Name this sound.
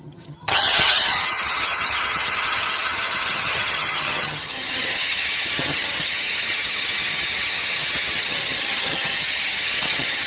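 angle grinder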